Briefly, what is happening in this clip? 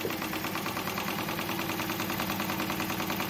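Frister & Rossmann sewing machine running steadily to wind a bobbin.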